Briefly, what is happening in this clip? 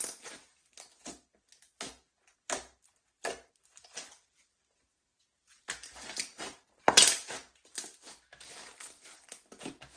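Slime being mixed and squeezed by hand, giving irregular bursts of crackling and popping.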